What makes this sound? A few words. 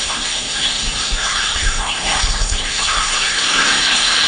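sink plumbing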